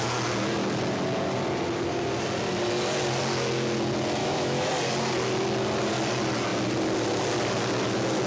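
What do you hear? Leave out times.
A pack of dirt late model race cars running at speed around the oval.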